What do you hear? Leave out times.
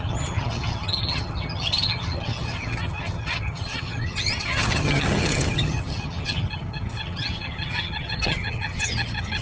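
A mixed flock of small aviary finches, zebra finches and Java sparrows among them, chirping and calling in short repeated notes and trills.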